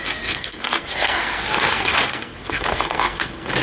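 A sheet of painted drop paper rustling as it is lifted and peeled up off a plastic craft mat, in several short bursts.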